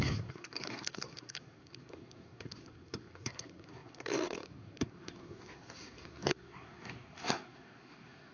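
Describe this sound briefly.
Flat screwdriver scraping and clicking against the small plastic wiring connector of a car door-jamb switch as its locking tab is pried open.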